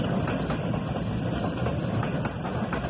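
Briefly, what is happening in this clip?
Passenger coaches of a departing train rolling past at close range, their wheels clacking steadily over the rail joints with a rumbling noise underneath.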